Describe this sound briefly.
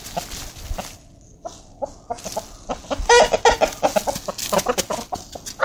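Chickens clucking.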